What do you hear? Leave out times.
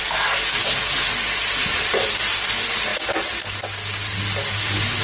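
Diced carrot, peas, onion and egg sizzling in a nonstick frying pan as they are stir-fried with a wooden spatula and a plastic utensil.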